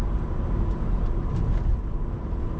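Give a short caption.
Steady low rumble of a Mercedes-Benz C220 CDI diesel car on the move: road and driving noise.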